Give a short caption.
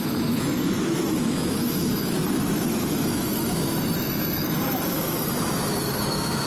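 Twin gas-turbine engines of a custom pulling tractor whining steadily at full power through the pull.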